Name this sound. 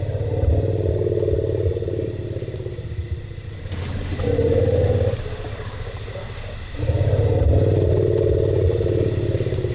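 insects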